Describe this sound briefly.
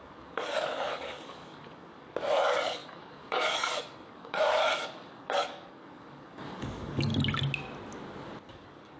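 Vegetable being grated by hand on a grater.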